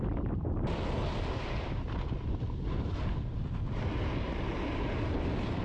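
Wind buffeting the microphone of a camera moving fast downhill, a steady low rumble, with the hiss of snow under a board or skis sliding and carving. About a second and a half in the sound changes abruptly to a brighter, hissier scrape over packed snow.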